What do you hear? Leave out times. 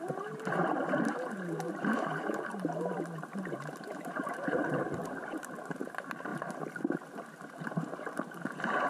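Underwater ambience on a rocky reef: a constant fine crackling and clicking from small rocks rolling across the sea floor in the current and tide, over a low gurgling wash.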